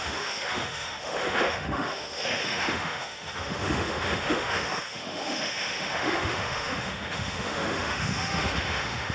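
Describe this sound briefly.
Wind buffeting the microphone of a pole-mounted camera over the hiss of skis sliding and scraping through spring snow.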